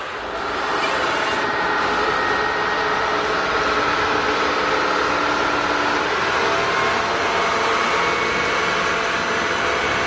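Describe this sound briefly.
A slow-moving locomotive and its train on curved track.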